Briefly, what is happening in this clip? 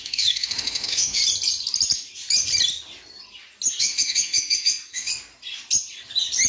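A flock of lutino opaline peach-faced lovebirds chirping in repeated high-pitched bursts, with scattered sharp clicks and flutters.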